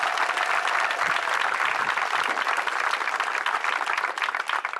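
Audience applauding: dense clapping from many hands, easing slightly near the end.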